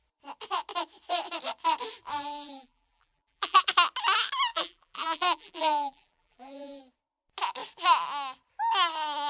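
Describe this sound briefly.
A baby laughing in repeated bursts of high-pitched giggles, with short pauses between them.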